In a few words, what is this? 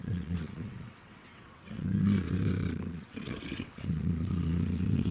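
leopard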